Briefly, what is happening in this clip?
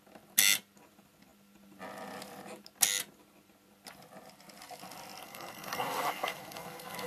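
Märklin BR 81 model steam locomotive.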